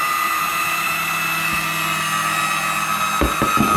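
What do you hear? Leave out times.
Proctor-Silex electric hand mixer running with a steady whine, its beaters working flour into banana-bread batter.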